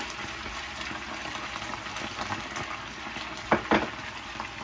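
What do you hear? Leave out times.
Batter-coated shrimp deep-frying in hot oil.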